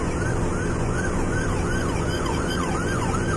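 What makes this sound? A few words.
siren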